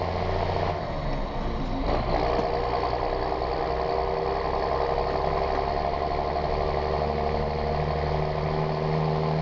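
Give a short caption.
John Deere 6620 tractor's six-cylinder diesel engine running steadily under way, heard from inside the cab.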